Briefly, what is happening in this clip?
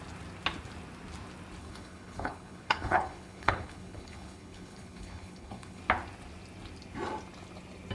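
A spoon stirring green beans and grated tomato in a pan, with about a dozen short scrapes and knocks against the pan.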